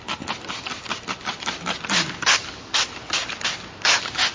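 Hand trigger spray bottle spritzing liquid in quick, irregular short sprays, mixed with the crackle of a sheet of paint protection film being handled and lifted.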